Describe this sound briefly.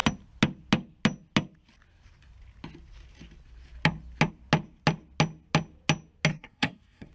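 Hammer striking a chisel driven in behind the steel rubbing strake of a narrowboat hull, prising the rusted strake away from the hull.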